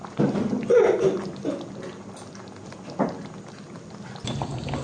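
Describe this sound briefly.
Thick chili sauce simmering in a metal wok, plopping and popping as it bubbles, with a few sharp taps of the spatula against the wok.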